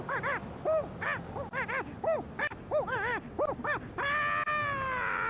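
Monkey-style hooting: a quick string of short hoots, each rising and falling in pitch, then a long drawn-out call starting about three and a half seconds in whose pitch slowly sinks.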